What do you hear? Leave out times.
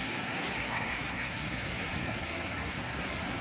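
Steady road traffic on a rain-soaked road: tyres hissing on wet asphalt, with the engines of passing motorcycles, cars, a minibus and a truck rising and falling as they go by.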